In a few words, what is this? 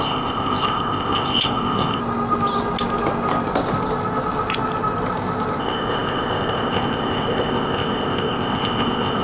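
carabiner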